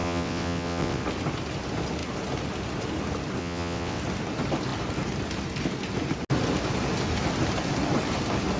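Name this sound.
hail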